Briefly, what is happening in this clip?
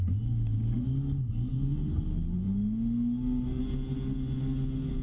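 Rookie rod race car's engine heard from inside the cockpit while racing, over a constant rumble.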